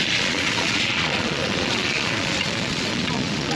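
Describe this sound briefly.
Num kruok (Khmer coconut rice cakes) sizzling in round dimpled molds over a fire, under a steady din of street traffic and voices.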